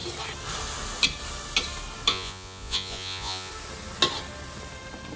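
Spatula stirring and tossing baby corn in oyster sauce in a wok, striking the pan in six sharp clacks over about four seconds, over the steady sizzle of the bubbling sauce.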